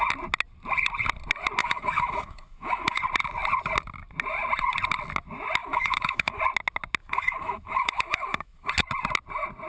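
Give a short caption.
A Pflueger spinning reel whirring as it is cranked close to the microphone while a hooked gar is fought.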